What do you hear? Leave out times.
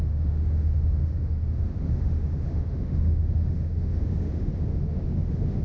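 Wind buffeting a camera microphone mounted on the bonnet of a Mini Cooper S Roadster driving along a street, over a steady low rumble of the car's engine and tyres.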